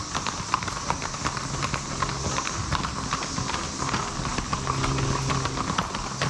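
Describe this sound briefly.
Many horses' hooves clip-clopping on the road as a line of riders walks past, the steps overlapping, over the steady drone of a 13-year periodical cicada chorus. A low hum comes and goes underneath.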